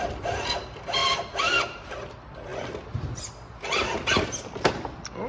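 Radio-controlled scale rock crawler's electric motor and gears whining in short bursts that rise and fall in pitch as it crawls over rocks, with one sharp knock near the end.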